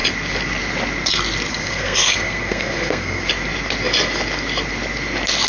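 A person chewing soft food close to the microphone, quiet and soft, with a few sharp mouth clicks and a short wet smack about two seconds in.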